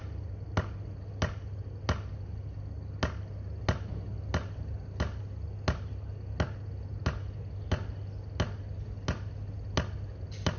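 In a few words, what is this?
hammer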